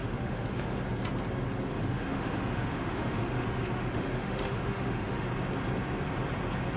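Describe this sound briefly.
Heavy truck engine running steadily.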